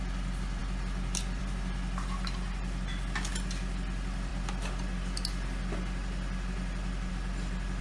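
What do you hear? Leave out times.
A steady low hum with occasional faint clicks as the plastic radio-control transmitter case is handled and the screws of its back cover are undone with a screwdriver.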